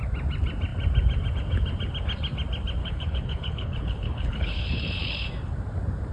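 A bird calling: a rapid, even run of short high notes, about seven a second for some four seconds, ending in a brief harsh rasp.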